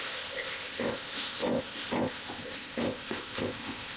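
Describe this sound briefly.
Shredded cabbage sizzling as it is stir-fried in a steel pan, with a spatula scraping and knocking against the pan in about ten irregular strokes.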